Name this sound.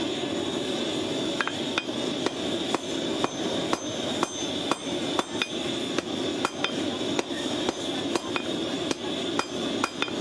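hammer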